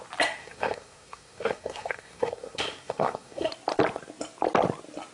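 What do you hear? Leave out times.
A man gulping a drink down from a glass.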